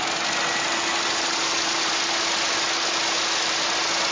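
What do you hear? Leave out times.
Iseki Japan 4075 rice combine harvester running under load as it cuts standing rice.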